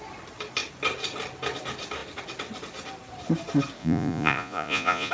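Plastic tool scraping white residue off the inside of a WWI German M16 steel helmet: faint, irregular scratching and rubbing strokes. A brief low hum of a voice about three and a half seconds in.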